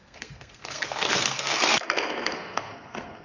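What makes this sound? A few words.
snack packet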